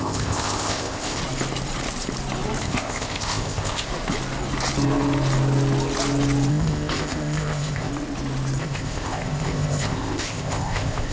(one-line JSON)
{"title": "nikkō, tōshō-g shrine, walkway", "date": "2010-08-22 16:35:00", "description": "moving on the walkway from the shrine approaching the monk temple listening to the temple bell coming closer\ninternational city scapes and topographic foeld recordings", "latitude": "36.76", "longitude": "139.60", "timezone": "Asia/Tokyo"}